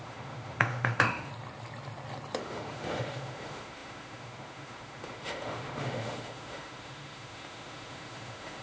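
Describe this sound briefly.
A pot of chicken curry simmering with a steady bubbling sizzle while a slotted metal spatula stirs it. The spatula clinks sharply against the metal pot a few times.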